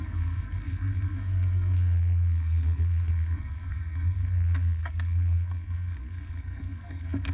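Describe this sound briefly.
Golf cart driving along a paved road, heard as a steady deep rumble of wind buffeting and road noise on a cart-mounted action-camera microphone.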